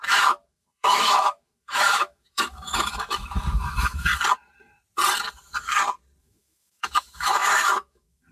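Hand trowel scraping stucco across a plastered concrete block wall, in a series of short strokes about a second apart. One longer stroke comes about two to four seconds in.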